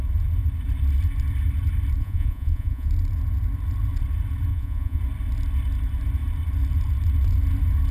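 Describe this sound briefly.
Car driving on a wet, slushy road, heard from inside the cabin: a steady low rumble of engine and tyre noise.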